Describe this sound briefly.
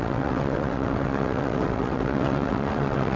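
The Toba-Maru ferry's engines and propellers working as it manoeuvres alongside the berth, churning the water. The sound is a steady low rumble with a faint hum.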